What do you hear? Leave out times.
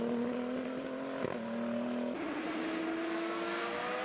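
Race car engine accelerating hard, its note climbing steadily in pitch.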